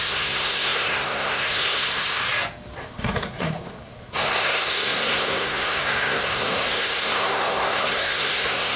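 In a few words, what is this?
airbrush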